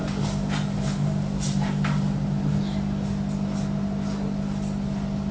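Room tone: a steady low hum, with a few faint clicks and knocks scattered through it.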